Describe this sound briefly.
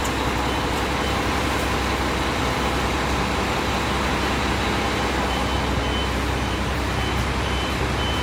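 Cummins ISM diesel engine of a 2000 Neoplan AN440A city bus idling with a steady low rumble, heard from close by while the bus stands at a stop.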